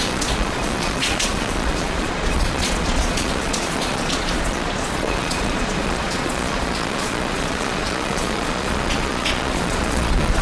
Rain at Gairal FRH, Corbett Tiger Reserve
From the March-April 2009 Corbett Tiger Reserve field trip. Light rain and thunder on the banks of the Ramganga river.